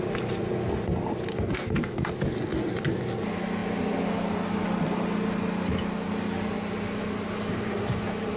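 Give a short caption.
Rustling, crinkling handling noise from gloved hands pressing and smoothing fiberglass cloth into a boat's hull-to-deck joint, with short clusters of crackles and squeaks.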